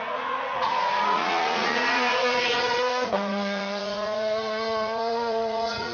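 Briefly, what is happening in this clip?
Citroën C2 rally car's engine revving hard as it accelerates toward and past the microphone.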